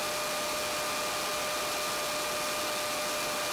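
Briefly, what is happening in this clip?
Onboard audio of a 6S electric Funjet in fast flight: loud wind rush over the camera with the electric motor and propeller whining at a steady high pitch.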